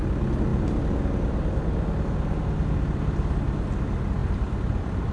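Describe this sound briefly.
Fire truck's diesel engine running steadily.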